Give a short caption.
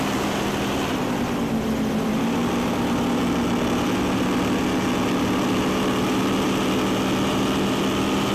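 Donzi 43 ZR and 38 ZR powerboat engines running hard at speed, a loud steady drone over the rush of water and spray.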